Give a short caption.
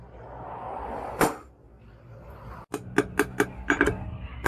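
Hand hammer forging a red-hot leaf-spring steel knife blade on a steel-pipe anvil: a single blow.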